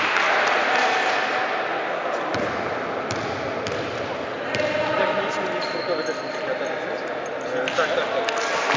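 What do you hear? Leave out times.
Basketball bouncing on a sports-hall floor during a game, amid echoing voices and general hall noise.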